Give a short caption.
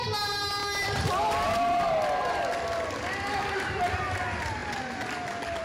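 Audience applauding and cheering.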